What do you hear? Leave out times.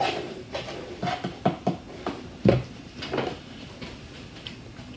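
Cardboard box of borax powder being handled and a teaspoon dipped into it, giving scattered soft taps and rustles.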